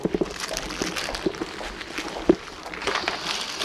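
Indistinct chatter of a roomful of people working in small groups, with scattered knocks and paper rustles from cards being handled; the chatter swells near the end.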